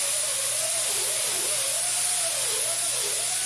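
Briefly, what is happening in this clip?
Compressed air hissing from an air hose nozzle held near a concrete floor, a loud steady rush with a whistle that dips and rises in pitch as the nozzle is moved.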